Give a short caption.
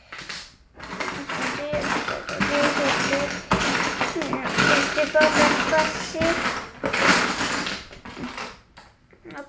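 Plastic Lego bricks clattering and rattling as pieces are rummaged through and handled, a dense run of small clicks.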